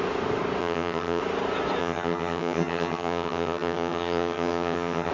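Steady drone of a distant engine over outdoor background noise, with one short knock about two and a half seconds in.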